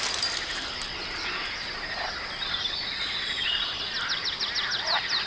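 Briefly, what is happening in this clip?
Outdoor night ambience.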